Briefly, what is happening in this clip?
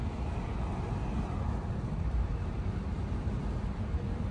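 Steady rumble of road and wind noise inside a moving car.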